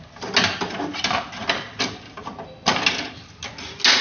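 Plastic panels and parts of an HP LaserJet M525 laser printer being handled and fitted into place: a run of irregular clicks and knocks, the loudest about four seconds in.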